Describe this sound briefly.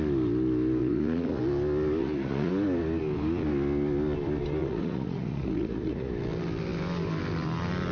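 Honda XR100R's air-cooled four-stroke single-cylinder engine heard up close from the bike, revving up and dropping back over and over as the rider accelerates, shifts and backs off through the corners and straights of a motocross track.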